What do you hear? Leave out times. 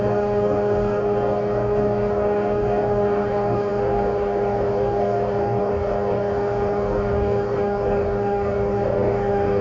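Rotax 582 two-stroke twin driving the pusher propeller of a microlight trike at high power for takeoff and a steep climb.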